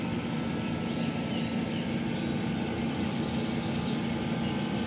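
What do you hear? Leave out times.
Outdoor ambience: a steady low background hum with small birds chirping.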